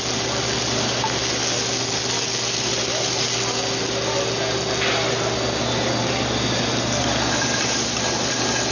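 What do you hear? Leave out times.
Sable fish (black cod) fillets and long beans, enoki mushrooms and scallions frying in a hot sauté pan, a steady sizzle, with a steady low hum underneath.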